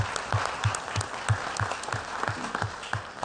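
Audience applauding, many people clapping at once, tailing off near the end.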